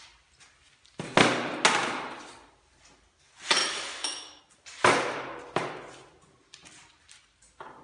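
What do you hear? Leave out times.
Hammer blows on oak: several hard strikes, some with a short metallic ring.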